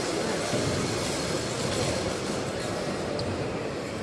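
Steady rushing background noise of a large sports hall, even in level, with no distinct events.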